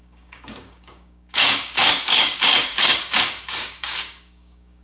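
A mallet striking the front suspension hardware of a Club Car DS golf cart, about eight quick blows at roughly three a second, to knock loose the bolts and bushings.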